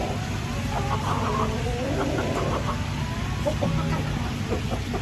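Chicken clucking with low, drawn-out calls through roughly the first half, over steady low background noise.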